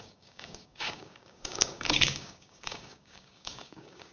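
Football trading cards being shuffled and slid against one another in the hand: a few faint, scattered rustles and clicks, the loudest about two seconds in.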